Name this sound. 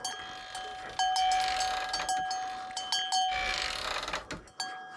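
bell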